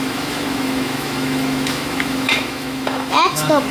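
Small plastic toy pieces being handled, with a sharp click about two and a half seconds in, over a steady low hum. A brief voice sound comes a little after three seconds.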